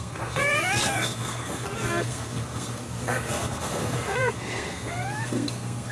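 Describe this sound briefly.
Newborn boxer puppy squealing.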